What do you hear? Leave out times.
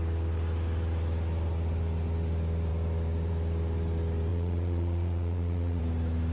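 Cessna single-engine light airplane's piston engine and propeller droning steadily in flight, heard inside the cabin: a loud, deep, even hum with higher tones that slowly waver.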